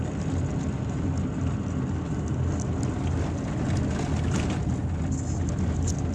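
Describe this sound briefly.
Car cabin noise on a broken, potholed asphalt road: a loud, steady low rumble of tyres and running gear, with scattered light knocks and rattles as the car shakes over the bumps.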